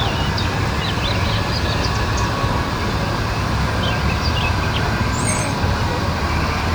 Rab, park, San Marino
birds in park and some noise
Primorsko-Goranska županija, Hrvatska